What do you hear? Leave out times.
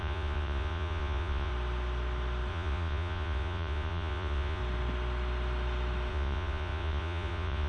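Backhoe engine running steadily at a constant speed: an even low drone with a steady whine over it.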